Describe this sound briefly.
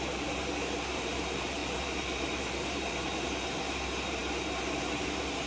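Countertop blender running steadily at full speed, pureeing fried chicken with water into a thick sludge.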